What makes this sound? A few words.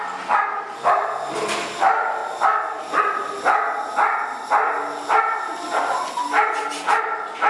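dog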